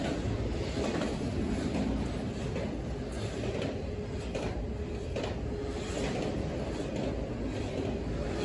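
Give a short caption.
Double-stack intermodal freight train's well cars rolling past close by: a steady loud rolling noise with repeated clacks of wheels over rail joints.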